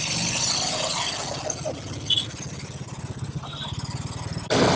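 Cruiser motorcycle engine running at low revs with a rhythmic low pulsing as it moves off through traffic, with two short high beeps over it. Near the end it gives way abruptly to louder road and traffic noise.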